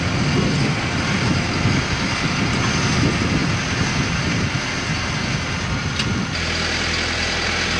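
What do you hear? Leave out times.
Massey Ferguson 5711 tractor's four-cylinder diesel engine running steadily under load as it tows a trailer of wrapped silage bales with another bale on the front loader.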